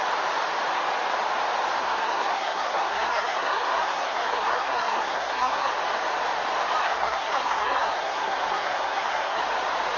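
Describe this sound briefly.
A large congregation all praying aloud at once, their overlapping voices merging into a steady, loud roar.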